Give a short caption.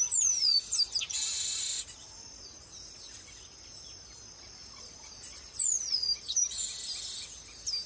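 Chestnut-capped blackbirds singing.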